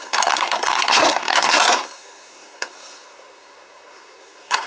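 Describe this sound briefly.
Clear plastic packaging insert of a vinyl figure box crinkling and clicking as it is handled.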